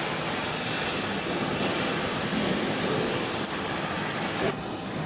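Chopped tomatoes, onion and garlic sizzling and simmering in a steel saucepan over a gas burner, a steady hiss that cuts off suddenly near the end.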